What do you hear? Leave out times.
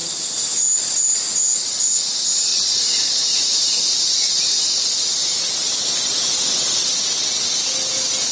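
Tropical rainforest ambience: a steady high insect chorus.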